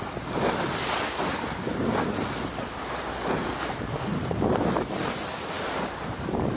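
Wind buffeting the microphone over the wash of choppy sea waves, rising and falling in gusts.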